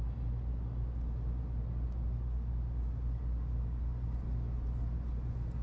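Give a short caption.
Rooftop air-conditioning unit running with a steady low machine hum.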